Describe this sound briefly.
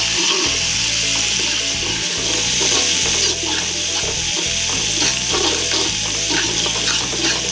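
Ground chili and shallot spice paste sizzling in hot oil in a metal wok while a metal spatula stirs it, sautéed until fragrant.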